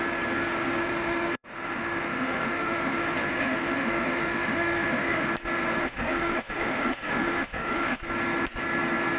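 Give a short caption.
Milling machine running with a steady motor hum and whine, no cutting heard. The sound drops out briefly several times.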